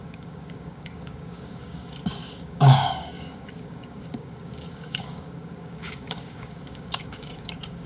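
A man eating seasoned raw oysters with rice: soft chewing and small mouth clicks, with a short breath and a brief grunt from the throat between two and three seconds in.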